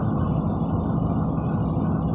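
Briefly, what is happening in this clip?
Scania P360XT dump truck's diesel engine held at about 900 rpm, driving the PTO hydraulic pump that extends the tipper cylinder to raise the dump body, heard from inside the cab as a steady drone.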